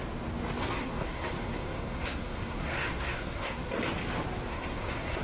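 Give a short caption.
Cardboard boxes being handled.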